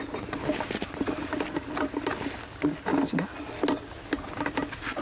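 Irregular clicks and knocks of plastic parts as the plastic wheels of a KSNM drum seeder are fitted onto the ends of its rods during assembly.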